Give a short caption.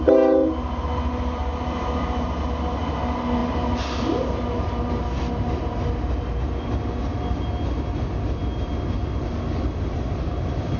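A Union Pacific diesel locomotive hauling a loaded rock train of hopper cars passes, its engine running with a steady low drone.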